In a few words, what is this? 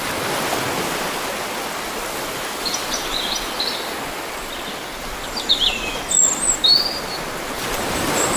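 ocean waves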